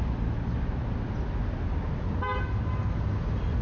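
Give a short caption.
Steady low rumble of city road traffic.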